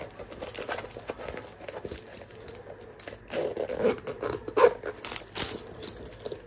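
Plastic packaging crinkling and rustling as a new handbag is handled on top of it, in irregular scratchy bursts that get louder about three and a half to five seconds in.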